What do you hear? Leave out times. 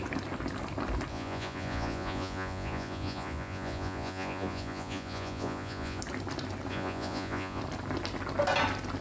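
Fish-roe and innards soup bubbling at a steady boil in a metal wok, stirred now and then with a wooden spatula. A brief knock.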